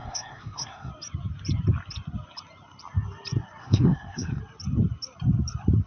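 Abu Garcia Black Max baitcasting reel being cranked to retrieve a lure: a steady ticking about three times a second, with low handling bumps on the rod and reel. Chickens cluck faintly in the background.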